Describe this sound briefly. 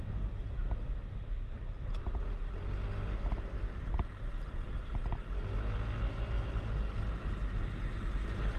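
Motor scooter engine running while riding, its pitch rising and falling with the throttle, under heavy wind rumble on the microphone.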